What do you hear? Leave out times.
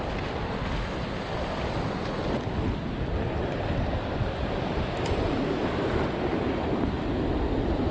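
Rough sea: continuous waves surging and breaking, with wind buffeting the microphone.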